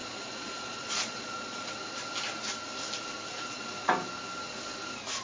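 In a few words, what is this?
shop machine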